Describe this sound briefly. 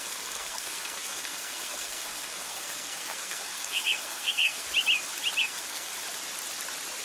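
Steady rushing of running water with short groups of bird chirps now and then.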